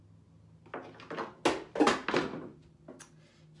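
Scraping and knocks as the screen-covered sheet of wet handmade paper is moved aside on the work surface, loudest about two seconds in, then a single click.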